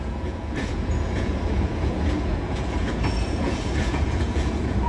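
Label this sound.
train horn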